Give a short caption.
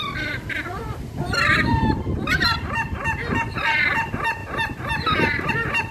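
Gulls calling.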